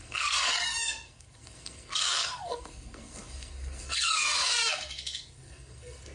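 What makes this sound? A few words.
parakeet chick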